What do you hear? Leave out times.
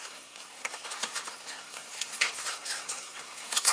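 Hands handling electrical wires at a heat pump's control box: irregular light rustling and scraping with scattered small clicks, a few sharper clicks standing out.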